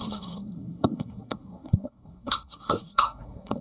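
A thin plastic bag rustling and crinkling in the hands as seasoning is shaken out of it and the bag is folded. There is a brief hiss at first, then a run of sharp irregular crackles.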